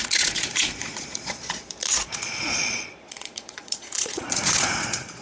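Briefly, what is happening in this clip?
Foil wrapper of a Pokémon booster pack being torn open and crinkled by hand, in irregular crackling bursts with short pauses between them.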